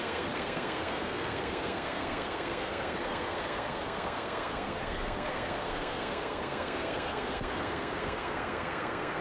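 Steady rush of the Gray Wolf River's fast water running over rocks, with one brief knock about seven and a half seconds in.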